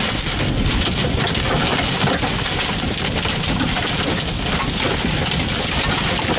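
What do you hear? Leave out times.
Heavy rain pelting the windshield and body of a moving vehicle, heard from inside the cabin as a dense, steady patter.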